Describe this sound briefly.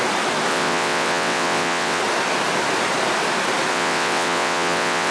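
Steady rushing of water: an even hiss at a constant level that does not change.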